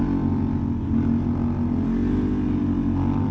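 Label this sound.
ATV engine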